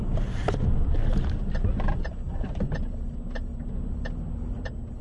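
Road noise inside a moving truck's cab: a loud, steady low rumble. A sharp knock comes under a second in, and from about two seconds in there is a run of short clicks, roughly one every 0.7 seconds.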